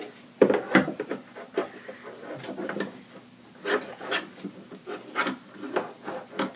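Irregular knocks, clicks and rubbing of hard plastic as a toddler handles the cupboard and microwave doors of a plastic play kitchen; the sharpest knocks come about half a second in.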